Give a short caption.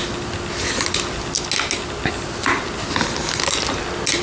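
Irregular sharp metallic clicks and clinks of a Remington Model 8's barrel nut being tightened down with a tool.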